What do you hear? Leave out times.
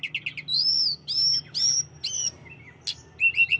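Hill blue flycatcher singing almost without pause.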